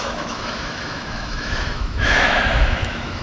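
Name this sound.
RC car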